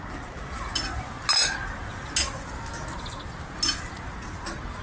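Metal clinks of a small cooking pot's lid and tongs being handled as the pot is opened: four short, sharp clinks, the loudest about one and a half seconds in.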